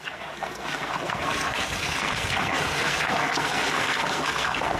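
Motorboat running across the water, with water splashing and sloshing; the sound fades in over the first couple of seconds.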